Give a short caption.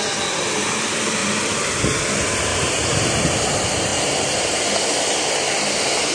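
Water rushing over an artificial rock cascade: a steady rushing hiss.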